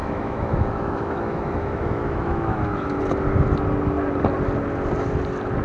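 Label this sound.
boat motor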